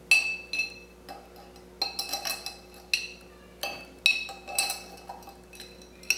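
Metal teaspoon clinking against a glass mason jar while scooping pennies out of the vinegar-and-salt solution inside: about a dozen irregular clinks, each with a brief high glassy ring.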